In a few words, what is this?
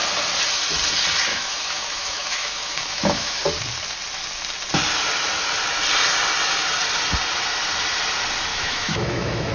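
frying pan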